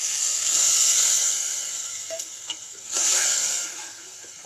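Water poured into a hot aluminium pressure cooker of frying masala, potatoes and chickpeas, hissing and sizzling as it hits the hot oil. The hiss swells and fades over the first two seconds, then comes again briefly about three seconds in, with a few light clicks.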